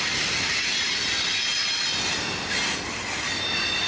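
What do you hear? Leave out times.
Wheels of double-stack container well cars squealing against the rail as a freight train rolls through a curve, over the steady rumble of the passing cars. The high-pitched squeal comes and goes in bursts.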